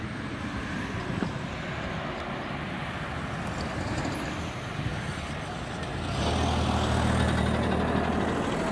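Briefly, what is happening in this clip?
Boeing 737-800 jet engines on final approach.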